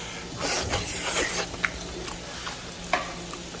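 Pieces of beef tripe and large intestine (teukyang and daechang) sizzling in a frying pan, with a few light clicks of a utensil against the pan.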